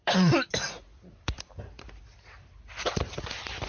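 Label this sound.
cough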